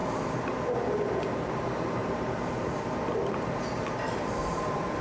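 Steady background noise of a workshop with a faint hum, under a few faint light taps and rubbing from hands smoothing a vinyl stencil onto a stainless steel tumbler.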